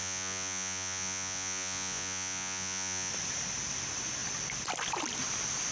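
Jack Russell terrier wading in shallow water over stones: quiet water noise, with a brief patch of splashing about four and a half seconds in.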